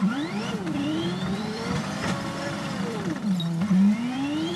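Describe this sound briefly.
Yutong ZK6831HGA city bus engine heard from the driver's seat, its pitch climbing and falling again several times as it is revved up and eased off, with steadier stretches at a lower, even note in between.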